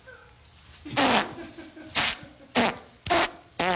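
Five short, wet squelching noises at irregular intervals, imitating the sucking of mud that holds a trapped person fast.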